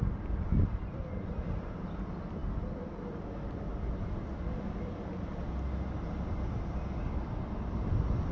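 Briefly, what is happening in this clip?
Outdoor street ambience.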